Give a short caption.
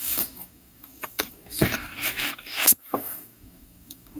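Irregular rubbing and scraping noises in short bursts.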